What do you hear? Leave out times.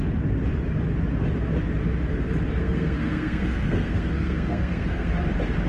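Class 104 diesel multiple unit running along the line, heard from inside the cab: a steady low drone from its underfloor diesel engines over the rumble of wheels on rail.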